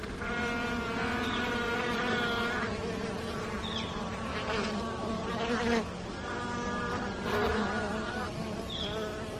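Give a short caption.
Honeybees buzzing as they fly in and out at the hive entrance, the hum swelling and shifting in pitch as single bees pass close. They are workers out on a mild winter day, cleaning the hive by carrying out dead bees.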